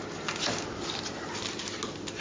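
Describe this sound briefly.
Cardboard trading cards being thumbed through by hand: soft slides and light clicks of card on card.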